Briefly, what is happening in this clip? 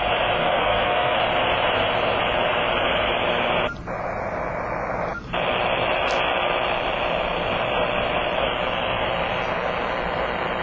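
Kenwood TS-480 HF transceiver receiving in AM mode, its speaker giving a steady, dense static noise across the band. This is powerline RFI interference.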